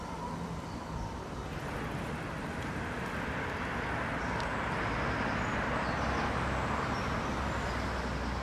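CAF Urbos 100 tram approaching on its rails, a steady rolling rumble and hiss that swells as it comes nearer. At the very start, the faint whine of a tram pulling away fades out.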